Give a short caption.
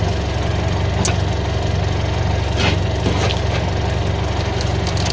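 A steady low engine hum, like an engine idling nearby, with a few faint clicks and taps.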